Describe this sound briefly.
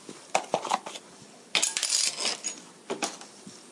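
Kitchen utensils knocking and clinking against a cooking pan: a few separate sharp knocks.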